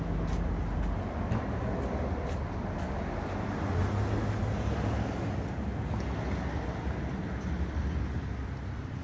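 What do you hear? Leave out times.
Road traffic on a city street: a steady rumble and hiss from passing cars.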